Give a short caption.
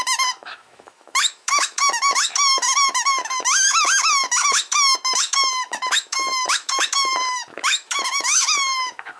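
A Jack Russell Terrier chewing a plush squeaky toy, setting off quick runs of high squeaks that wobble in pitch, with short pauses between the runs.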